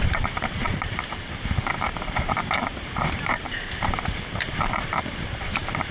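Hikers' footsteps scuffing and crunching on a rocky dirt trail: an irregular run of short crisp steps and scrapes, several a second.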